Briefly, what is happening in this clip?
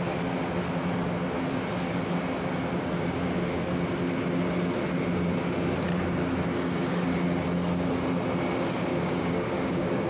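Airbus A400M's four TP400-D6 turboprop engines running as the aircraft taxis, a steady propeller drone with several held tones.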